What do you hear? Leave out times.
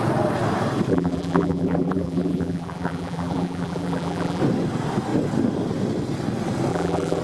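Motorbike engines running with steady street-traffic noise.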